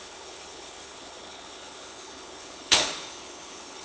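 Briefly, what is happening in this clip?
Hollow knocks of a portable dehumidifier's plastic water tank being handled and pushed into the unit, with two sharp clicks.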